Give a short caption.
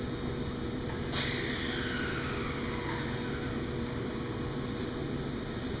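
Steady mechanical hum of shop machinery with a constant tone.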